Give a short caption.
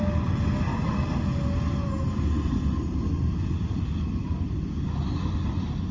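Large mining dump truck driving away, a steady low rumble that slowly fades as it recedes.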